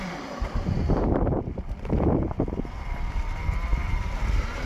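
Wind buffeting the microphone of a riding electric dirt bike, a low rumble with two stronger gusts in the first half. A faint whine from the bike's electric motor glides up in pitch near the end.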